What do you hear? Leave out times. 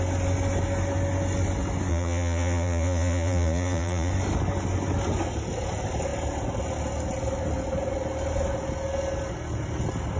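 Bajaj Pulsar motorcycle engine running steadily at cruising speed, about 45–50 km/h, with wind and road noise rushing past.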